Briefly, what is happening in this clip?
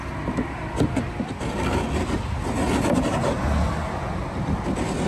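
A wooden block scraped and rubbed back and forth along the wooden planks of a boat hull, in bouts of rasping strokes.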